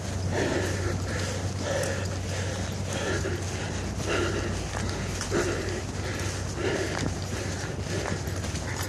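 Footsteps of a person walking at a steady pace on a dirt and grass hiking trail, a soft thud about once a second with small clicks and rustles between.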